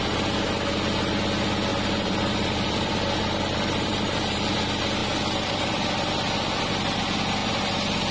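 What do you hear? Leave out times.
Sawmill band saw running steadily with a constant mechanical hum and several steady tones, apparently free-running without a cut while the log is positioned.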